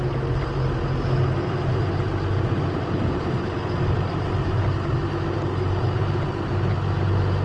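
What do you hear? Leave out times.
A John Deere 6920S tractor's six-cylinder diesel engine running steadily while it hauls a loaded grain trailer.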